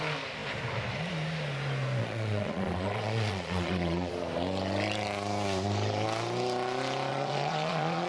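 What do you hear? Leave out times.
Mini Cooper JCW race car's engine revving hard on a hillclimb, its pitch climbing and falling again and again as it shifts gears and lifts for the bends, loudest as it passes close.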